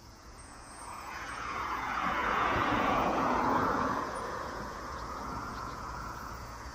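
A car passing by on the road, its noise swelling to a peak about three to four seconds in and then fading away.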